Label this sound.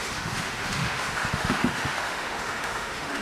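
applause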